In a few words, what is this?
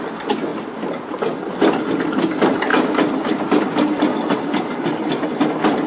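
footsteps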